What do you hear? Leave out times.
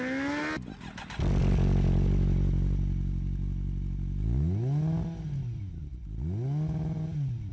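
Kawasaki Z750 inline-four engine with aftermarket slip-on silencers, revved at a standstill.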